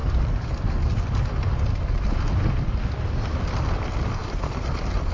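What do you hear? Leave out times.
Wind buffeting the microphone during a fast downhill mountain-bike descent, a steady low rumble, with a few sharp clicks of the bike rattling over the trail.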